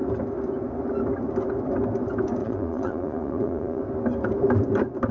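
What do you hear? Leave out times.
JNR 115 series electric train heard from inside its motor car: the MT54 traction motors and gears hum at a steady pitch as it runs at an even speed, with scattered clicks and knocks from the running gear and track.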